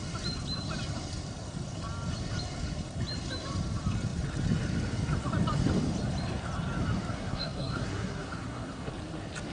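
Ducks calling with scattered short quacks over a steady low background rumble, with a few brief high chirps from a small bird.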